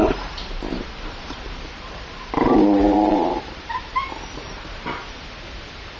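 A cairn terrier gives a drawn-out, whining grumble lasting about a second, near three seconds in. The tail of an earlier, louder call ends just after the start. A few faint high chirps follow at about four seconds.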